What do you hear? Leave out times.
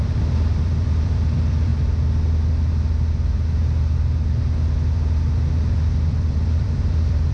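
Piper PA-28-161 Warrior II's four-cylinder Lycoming engine and propeller droning steadily in cruise, heard from inside the cabin over a constant rush of noise.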